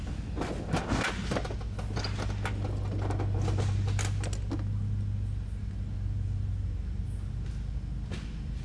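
Hands handling small parts and tools on a workbench: scattered light clicks and taps in a few clusters, over a steady low hum.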